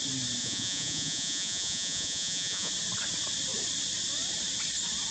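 Steady high-pitched insect drone with faint macaque calls over it: a low moan about half a second in, then scattered short squeaks as the monkeys wrestle.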